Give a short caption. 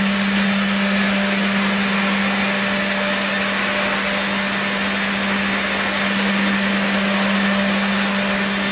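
Hydraulic vertical band saw cutting lengthwise through a squared log on a sawmill carriage: a steady hiss of the blade in the wood over a constant machine hum.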